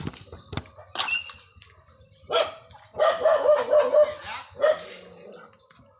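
A dog barking in a quick run of about half a dozen barks around the middle. Before that come sharp clicks of mussel shells knocking together as they are washed by hand in basins of water.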